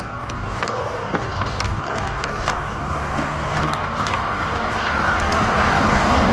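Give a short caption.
A few sharp, irregular clicks of a small ratchet and Torx bit working the windshield bolts.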